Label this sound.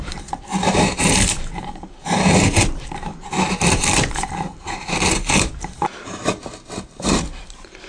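wood gouge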